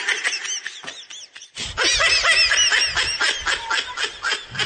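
Hearty, high-pitched laughter in two long bouts of rapid pulses. The second bout starts about halfway through and is louder, with a low rumble under it.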